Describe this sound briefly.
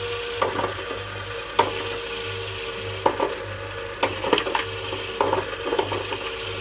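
JML Pop n Play motorised cat toy running.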